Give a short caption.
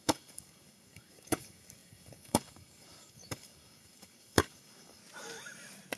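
A volleyball being hit back and forth with bare hands.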